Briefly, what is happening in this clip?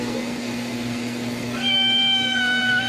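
Cat yowling.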